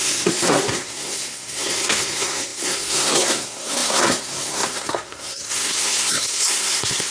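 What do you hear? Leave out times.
Thin plastic bags crinkling and rustling as they are handled and pulled open, with scattered sharp crackles.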